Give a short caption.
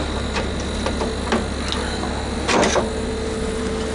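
Sharp plastic clicks and knocks as the rear grille and filter of an Ebac 3850e dehumidifier are handled and unclipped, over the steady hum of the running machine.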